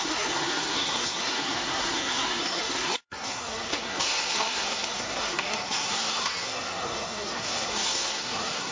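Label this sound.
machinery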